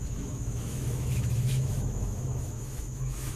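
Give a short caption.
A marker pen writing on a whiteboard in a few faint strokes, over a steady low hum and a constant high-pitched whine.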